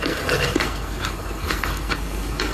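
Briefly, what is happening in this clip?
Scattered light clicks and clinks of fingers and food against china plates, with brief rustling, as cooked shrimp are peeled by hand at the table.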